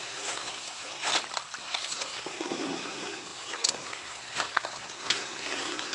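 Running water of a river flowing over stones, a steady hiss, with a few sharp clicks scattered through it.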